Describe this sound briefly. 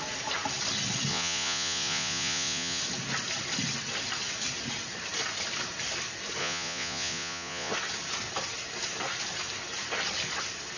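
Water running from a tap into a sink while a cloth rag is washed by hand, with small splashes and knocks.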